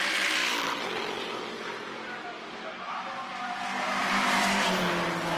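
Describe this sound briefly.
Several racing car engines running at high revs as the cars pass, their notes overlapping and gliding up and down in pitch.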